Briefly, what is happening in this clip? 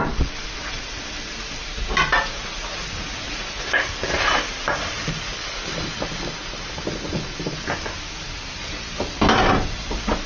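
A metal utensil scraping and knocking against a frying pan as food is tipped onto a plate, over a steady sizzle of frying.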